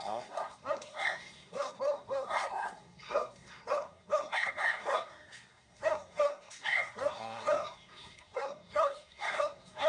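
A dog barking over and over, short sharp barks in quick runs of several at a time.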